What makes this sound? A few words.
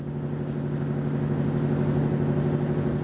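boat engine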